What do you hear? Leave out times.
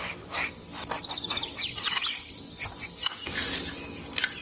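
A silicone spatula stirring and scraping a crumbly biscuit-crumb and butter mixture in a ceramic bowl: a run of short scrapes and crunches, with clusters of high, quickly falling chirps.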